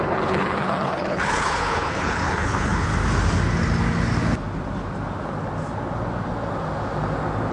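Road traffic passing close by: engines and tyre noise from cars and a lorry on the road. It is loudest in the first half and drops off suddenly about four and a half seconds in, leaving steady traffic noise.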